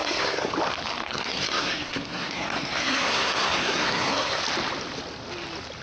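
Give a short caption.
Small waves lapping at the shoreline, with gusts of wind on the microphone that rise and fall.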